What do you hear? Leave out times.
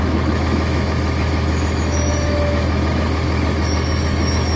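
The Cummins ISC six-cylinder diesel engine of a 1999 NovaBus RTS transit bus, heard from inside the bus, running with a steady, even drone.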